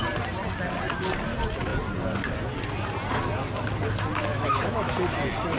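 Indistinct talk and chatter from spectators, over a low steady hum.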